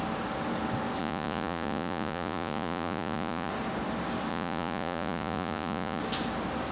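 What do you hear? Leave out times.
Steady rushing noise of commercial kitchen machinery.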